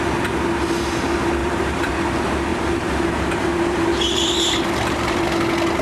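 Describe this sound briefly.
British Rail Class 37 diesel locomotive 37219's English Electric V12 engine idling steadily while standing, with a constant mid-pitched tone over the engine's rumble.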